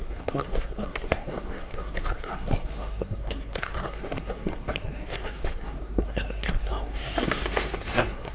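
Close-miked eating sounds: biting into and chewing soft cream puffs with a crumbly cookie-crust topping, with many small crackles and clicks. A bigger, crunchier bite comes near the end.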